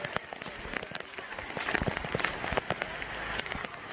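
Torrential rain pouring down, with many sharp drop hits close by over a steady hiss.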